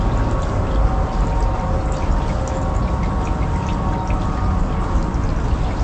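Car driving on a wet road: a steady low rumble under a wet hiss from the tyres, with scattered light ticks of drops hitting the glass.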